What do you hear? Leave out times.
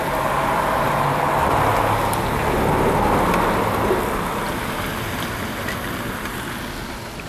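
Oxtail pieces sizzling as they are laid into a hot roasting pan of reduced red wine.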